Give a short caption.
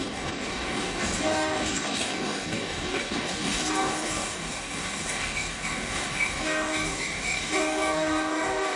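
Chicago SouthShore & South Bend GP38-2 freight locomotives street-running.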